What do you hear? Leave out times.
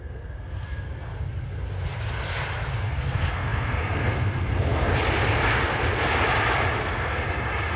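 Boeing 757's jet engines during the landing rollout just after touchdown.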